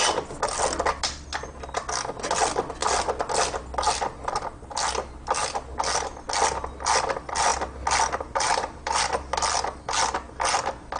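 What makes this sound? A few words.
ratchet wrench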